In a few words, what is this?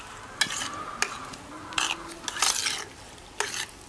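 frying food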